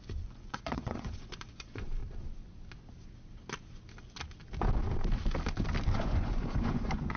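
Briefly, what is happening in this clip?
Dried hearts of BSN gym chalk, made from chalk and water, cracking and crumbling as they are crushed: a dense run of crisp snaps.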